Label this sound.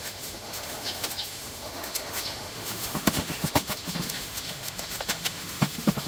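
knocking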